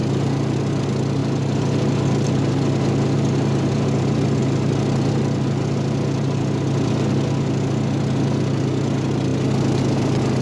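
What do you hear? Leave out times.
Cub Cadet XT1-LT46 lawn tractor's 20 hp Kohler Courage single-cylinder engine running steadily while driving a three-stage snowblower attachment that throws snow.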